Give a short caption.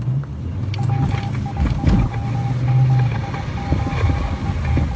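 Car engine and road noise heard from inside the cabin while driving, the low engine hum swelling and easing several times.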